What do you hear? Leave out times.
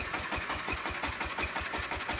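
Small model engine on a homemade RC tractor running steadily with an even chugging beat.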